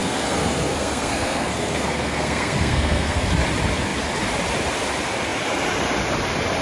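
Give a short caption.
Ocean surf breaking and washing over coastal rocks.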